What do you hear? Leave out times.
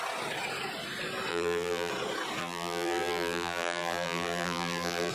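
Truck-mounted wood chipper running under load as whole logs are fed into its feed roller.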